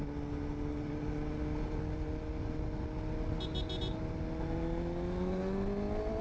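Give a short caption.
Suzuki GSX-S750 inline-four engine, heard from the rider's seat on the move. It runs steadily.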